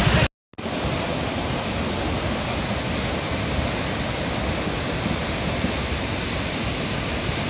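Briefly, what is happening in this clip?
Floodwater rushing in a steady, loud torrent.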